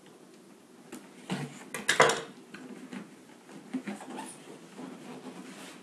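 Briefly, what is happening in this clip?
Cardboard box being opened by hand: scattered rustles and scrapes of cardboard.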